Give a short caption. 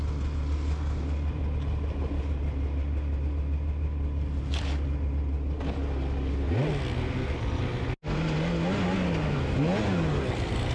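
Polaris Khaos Slash 9R snowmobile's two-stroke twin engine running steadily at low revs.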